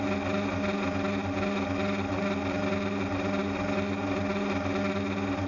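DJI Phantom quadcopter's motors and propellers running, an even drone hum that holds one pitch.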